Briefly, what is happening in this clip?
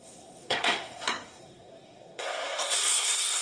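A single metal clank of steel plates being set down.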